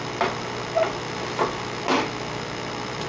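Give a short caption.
Steady hum of running aquarium equipment.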